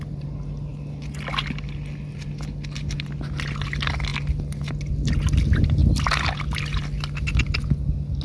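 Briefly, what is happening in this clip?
Hands groping and dabbling in shallow muddy water.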